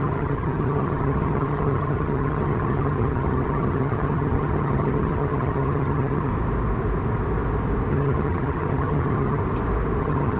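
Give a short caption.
Steady cabin noise inside an Airbus A220-300 in flight: the drone of its Pratt & Whitney PW1500G geared turbofans mixed with the rush of air along the fuselage, unchanging throughout.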